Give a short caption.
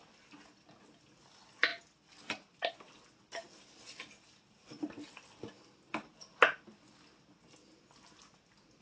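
Wooden spoon stirring a thick mix of kielbasa, vegetables and cream soup in a Crock-Pot slow cooker's crock, with irregular knocks and clacks of the spoon against the crock.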